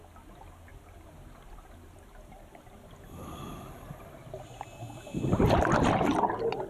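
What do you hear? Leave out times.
Scuba diver breathing underwater through a regulator.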